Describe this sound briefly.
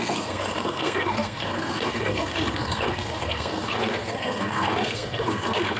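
Hand-milking a cow: rapid, rhythmic squirts of milk from the teats hissing into a bucket already partly full of frothy milk.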